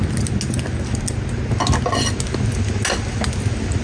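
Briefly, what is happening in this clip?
A few light knocks.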